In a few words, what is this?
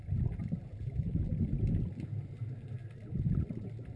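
scuba bubbles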